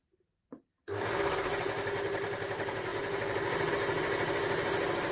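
Baby Lock Victory overlocker (serger) running steadily at speed, starting about a second in and stopping at the very end, after a few faint handling clicks. It is gathering the fabric, with the differential feed set to 2 so the front feed dogs run twice as fast as the back ones.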